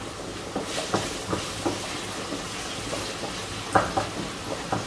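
Food frying softly in a pan on the stove while a wooden spatula stirs it, with scattered light knocks and scrapes against the pan, the strongest about four seconds in.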